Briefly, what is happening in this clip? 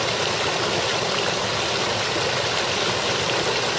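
Shallow, partly frozen brook babbling steadily as it flows over rocks between ice shelves.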